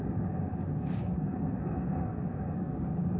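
A steady low rumble with no distinct knocks or other events.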